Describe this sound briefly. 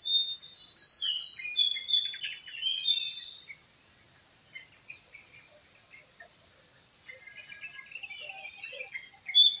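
Wild songbirds singing in bouts of quick chirping and twittering phrases, with short pauses between bouts. Under them runs a steady, high-pitched insect drone.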